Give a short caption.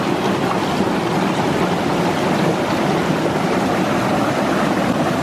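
Mountain stream rushing over rocks and small cascades close by.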